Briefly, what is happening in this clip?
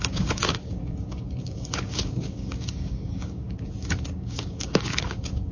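Vinyl LP jackets in plastic outer sleeves being flipped through one by one in a record bin. Irregular crinkling of plastic and slaps of cardboard.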